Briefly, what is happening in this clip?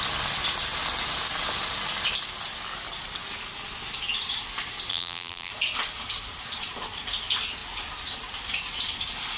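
Chicken pieces deep-frying in hot oil in a steel kadai: a steady sizzle with fine crackling as the oil bubbles around the meat.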